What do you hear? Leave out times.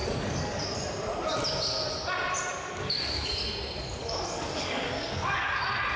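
Indoor futsal being played in an echoing sports hall: players shouting to each other, the ball being kicked and bouncing on the hard floor, and short high squeaks of shoes.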